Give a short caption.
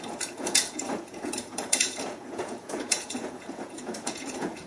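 Beko WMB81445L front-loading washing machine tumbling a wet load in the main wash of a cotton 40°C cycle: a steady churning and swishing of clothes in the drum, with frequent sharp clicks and knocks.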